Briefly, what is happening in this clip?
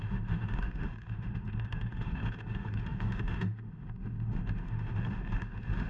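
Mountain bike ride heard through a helmet camera: wind rushing over the microphone and knobbly tyres rumbling over a dirt trail, with frequent knocks and rattles from the rough ground.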